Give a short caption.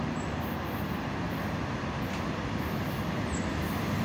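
VL80K two-section electric freight locomotive approaching with a long freight train: a steady low hum and rumble that grows steadily louder as it nears.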